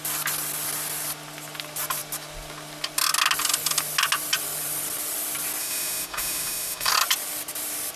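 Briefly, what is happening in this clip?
Compressed-air paint spray gun hissing as the trigger is pulled.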